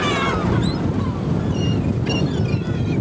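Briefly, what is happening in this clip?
A large flock of gulls calling, many short overlapping cries, over the steady low hum of the boat's engine.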